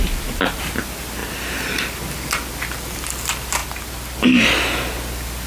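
Small scattered clicks and crackles of fingers pulling seeds out of a cut jalapeño pepper. A short breathy exhale about four and a half seconds in.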